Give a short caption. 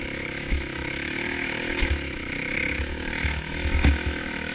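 Honda CRF150F's single-cylinder four-stroke engine running and revving up and down on a rough trail, heard through a helmet-mounted camera, with frequent low buffeting thumps on the microphone.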